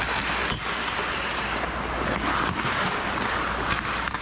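Ice hockey play heard from inside the goal: skates scraping the ice and a steady rink hum. There is a sharp knock about half a second in, then a quick run of stick and puck clicks near the end as players crowd the crease.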